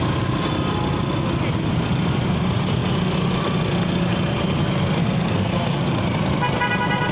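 Steady engine and road noise from a moving minibus in traffic. About six and a half seconds in, a vehicle horn starts honking and holds steady to the end.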